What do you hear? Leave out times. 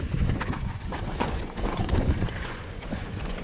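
Mountain bike ridden fast down a rocky dirt trail: steady wind rush on the microphone, with tyre noise on dirt and frequent clanks and rattles of the bike over bumps.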